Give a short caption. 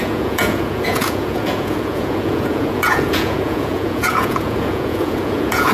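Metal spoon stirring sliced potatoes, onions and spices in a metal mixing bowl: irregular sharp clinks of spoon on bowl.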